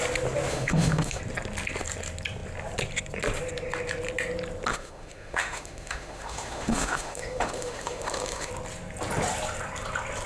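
Small plastic jelly cups being handled: scattered sharp clicks and crinkles of thin plastic as a cup is squeezed and the sealed film lid of the next cup is picked at and peeled, with some wet mouth sounds of jelly being eaten.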